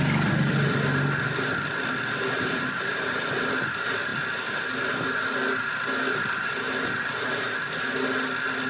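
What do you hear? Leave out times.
Wood lathe running while a turning tool cuts the spinning wood.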